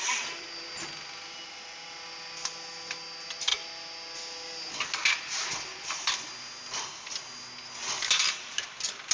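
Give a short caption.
Automatic gear cold-forging press line in operation: a steady machine hum with irregular metallic clicks and knocks from the feed mechanism.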